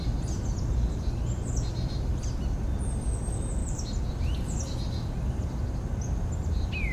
Soundscapes > Urban
Early morning along the Intracoastal Waterway. Distant bridge and neighborhood traffic. Birdsong, crickets. 6AM